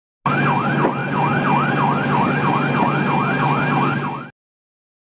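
Emergency vehicle siren in a fast yelp, sweeping up and down about three times a second over a steady engine hum. It starts abruptly about half a second in and cuts off about four and a half seconds in.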